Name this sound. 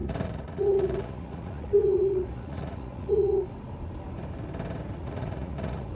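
child's voice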